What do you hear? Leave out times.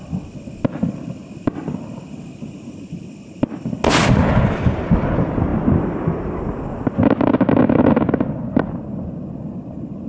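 Aerial firework shells bursting, heard from about a kilometre away: a few sharp reports.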